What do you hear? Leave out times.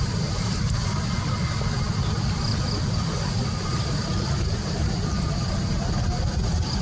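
Insects chirring steadily at two high pitches, over a low, unsteady rumble.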